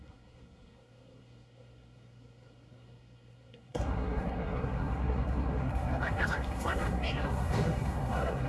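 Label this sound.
boat engine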